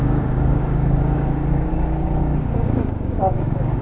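Royal Enfield Meteor 350's single-cylinder engine running steadily while the bike is ridden, a low even hum with road and wind noise.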